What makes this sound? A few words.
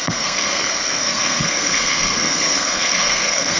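wood splitting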